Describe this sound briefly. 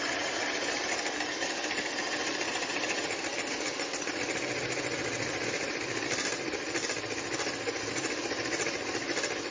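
Electric hand mixer running steadily at one speed, its beaters whipping egg whites in a glass bowl to a fluffy froth.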